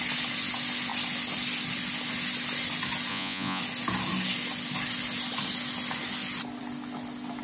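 A green mixture of garlic and coriander frying in ghee in a pan, sizzling steadily while a spatula stirs it. The sizzle drops suddenly to a quieter level about six and a half seconds in.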